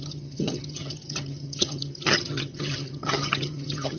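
Milk-soaked semolina frying in hot oil in a steel pot as it is stirred with a silicone spatula: faint, irregular crackles and sizzling pops over a low steady hum. The semolina is being roasted until its raw taste is cooked out.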